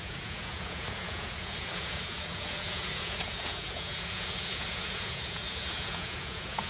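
Steady outdoor background noise, a low rumble under an even hiss, with no distinct events.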